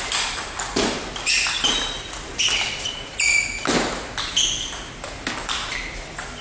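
Table tennis rallies: the ball clicking off the rubber-faced paddles and bouncing on the tables in an irregular run of sharp clicks, about two a second, some with a short high ring.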